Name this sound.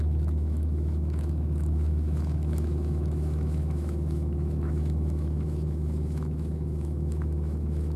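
cat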